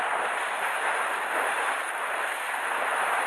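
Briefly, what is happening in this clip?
Steady wash of sea surf against a rocky shore, swelling and easing slowly.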